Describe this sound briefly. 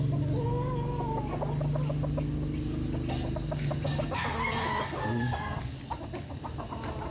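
Roosters crowing: several long calls that rise and fall in pitch, with clucking between them.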